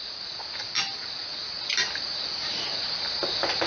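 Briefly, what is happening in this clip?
Crickets chirring steadily, with about six sharp clicks of a spoon on a plate.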